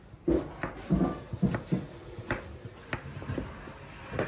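Kitchen knife cutting food on a cutting board: about eight sharp, irregular knocks of the blade against the board.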